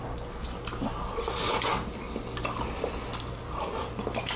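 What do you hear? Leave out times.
People eating: wet chewing and mouth sounds, with many short clicks of chopsticks against bowls and plates.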